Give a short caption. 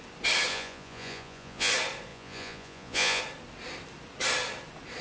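A man breathing hard in rhythm with resistance-band W-raise reps.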